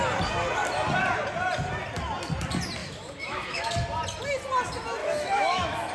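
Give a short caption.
Basketball game in a gym: a ball dribbled on the hardwood court amid shouting and chatter from players and spectators, echoing in the hall.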